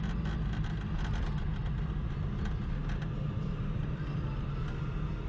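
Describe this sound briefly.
Car engine and tyre noise heard from inside the cabin while driving, a steady low drone, with scattered light clicks and rattles over it.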